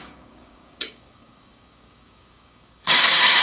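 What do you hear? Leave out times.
VacMaster VP215 chamber vacuum sealer's pump running steadily.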